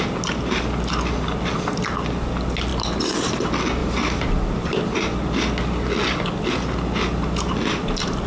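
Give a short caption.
Close-up chewing and crunching of Reese's Puffs cereal.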